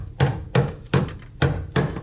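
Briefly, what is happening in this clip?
Repeated hammer blows on a screwdriver, chipping tar-like sound-deadening mat, frozen brittle with dry ice, off a car's sheet-metal floor.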